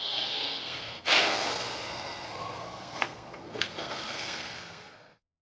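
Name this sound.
sigh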